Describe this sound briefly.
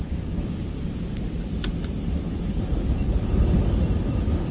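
Steady low rumble of a car's tyres rolling over a gravel road, heard from inside the cabin.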